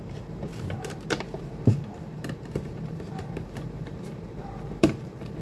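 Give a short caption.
Plastic clicks and knocks as the plastic housing of an air-conditioner condensate pump is handled and its halves pressed together.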